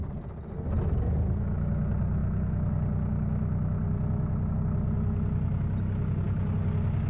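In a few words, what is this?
tractor engine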